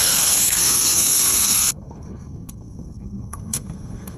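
Steady airy hiss of dental surgical suction and handpiece during bone smoothing, cutting off abruptly about two seconds in. A few faint clicks of instruments follow.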